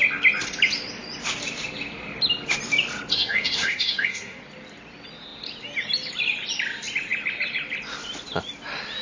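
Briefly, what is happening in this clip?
Songbirds chirping: many short, high calls repeating and overlapping.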